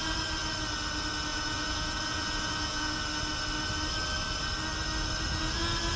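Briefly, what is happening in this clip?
BetaFPV Pavo360 cinewhoop drone's brushless motors and ducted propellers whining steadily in flight, the pitch wavering slightly up and down with throttle, heard close up from the camera riding on the drone.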